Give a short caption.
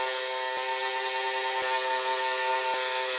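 Scroll saw running with a steady hum as its thin blade cuts a curve through a block of wood.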